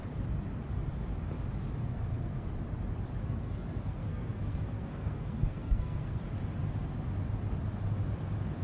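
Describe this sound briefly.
Steady urban background rumble with a low hum, like distant city traffic, and some wind on the microphone.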